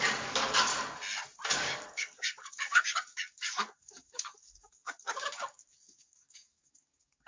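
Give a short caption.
Flock of chickens clucking.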